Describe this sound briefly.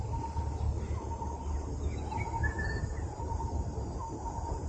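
Outdoor ambience: an insect, likely a cricket, trilling in short regular pulses, with birds chirping on and off.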